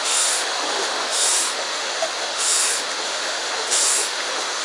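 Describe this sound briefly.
A shallow river running over stones with a steady rush.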